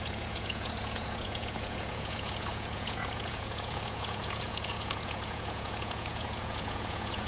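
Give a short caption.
Onions sizzling in hot ghee in a steel pot: a steady fine hiss scattered with small crackles and pops.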